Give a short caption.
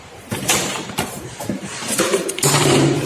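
Handling noise from a wheelchair commode seat: a series of knocks and clicks as the padded seat cover is worked loose and lifted off the metal seat frame.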